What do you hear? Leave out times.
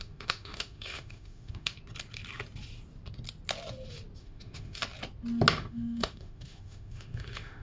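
Tape being peeled off the edges of a paper card panel in a series of short rasping pulls, with paper rustling and small clicks as the strips come away.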